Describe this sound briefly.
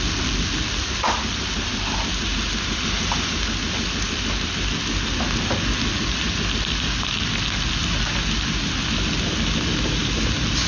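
Salmon and vegetables sizzling in a Saladmaster stainless steel pot: a steady hiss with scattered small pops.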